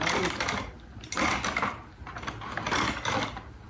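Hands handling small Christmas-tree decorations: three short bursts of crackly rustling and clicking, about a second apart.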